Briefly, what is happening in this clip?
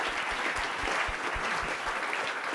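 Audience applauding steadily.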